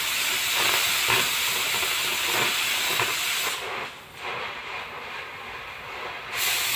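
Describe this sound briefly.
Oxy-fuel cutting torch cutting through steel plate: a loud, rushing hiss in two long stretches with a short blast between, dropping to a softer flame hiss in the gaps.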